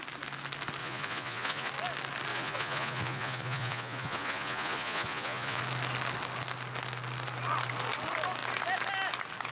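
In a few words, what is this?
whistle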